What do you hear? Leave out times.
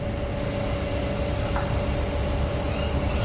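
Outdoor ambience: a few short bird chirps over a steady high-pitched drone and a low rumble.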